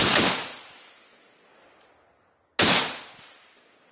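Two rifle shots from a Mossberg MMR Pro AR-15 in .223 Remington, about two and a half seconds apart. Each crack is followed by an echo that fades over about a second.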